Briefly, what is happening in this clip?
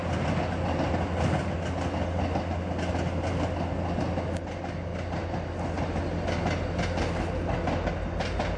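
MBTA diesel commuter rail train passing close by at speed, outbound from Boston.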